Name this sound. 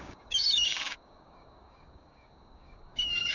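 woodpecker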